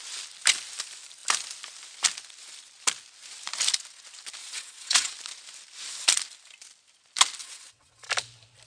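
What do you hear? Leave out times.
Pack axe chopping a dead branch lying in dry leaves.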